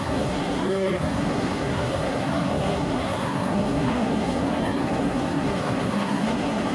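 Freight train of empty 90-foot military flatcars rolling past at speed: steady rolling noise of steel wheels on the rails.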